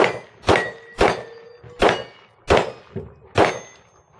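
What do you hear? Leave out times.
Handgun fired about a dozen times at a steady pace.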